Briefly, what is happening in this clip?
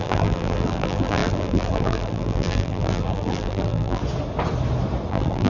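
Narrow-gauge steam train heard from an open passenger car while it runs: a steady rumble of the cars with irregular sharp clicks of the wheels on the track.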